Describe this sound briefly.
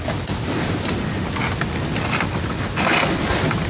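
Wet fish, gilthead sea bream and dentex, being shifted and handled on a boat's fibreglass deck: soft scattered taps and slaps.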